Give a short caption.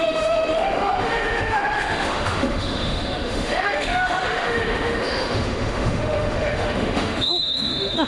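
Basketball game in an echoing gym: a ball dribbled on the hardwood floor, sneakers squeaking and spectators chattering and calling out throughout.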